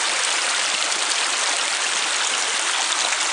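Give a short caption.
Creek water running and splashing over rocks as it spills into a pool: a steady, even rush, mostly high-pitched with little low rumble.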